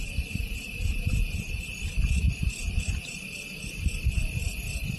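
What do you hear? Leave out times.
Crickets chirping steadily in a continuous high trill.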